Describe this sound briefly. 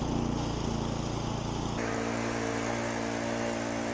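Snowblower's small engine running under load as it tows a log splitter, growing fainter as it moves away.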